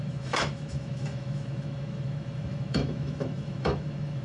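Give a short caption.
Three sharp knocks and clacks.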